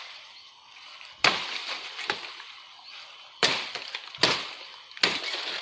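Machete chopping through dry brush and branches: four sharp cuts, each followed by a brief crackle and rustle of dry leaves and twigs.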